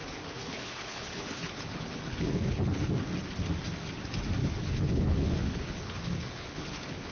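Steady rain, with thunder rumbling low twice, about two and a half and five seconds in.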